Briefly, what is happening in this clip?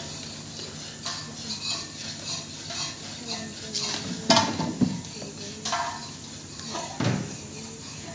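Long metal paddles scraping and knocking against large metal woks as thick khoa (mawa) is stirred and kneaded, with a sharper clank now and then. A steady low hum runs underneath.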